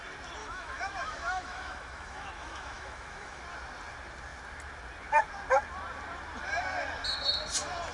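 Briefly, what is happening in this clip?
Shouts and calls of footballers during play, scattered through.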